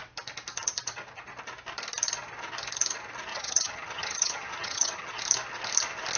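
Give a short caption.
Small push-pull solenoids clicking as they are fired in sequence by a MOSFET driver board.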